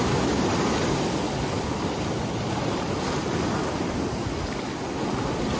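Sea surf washing in over a pebble beach and around boulders, a steady rush of breaking waves that eases a little toward the end.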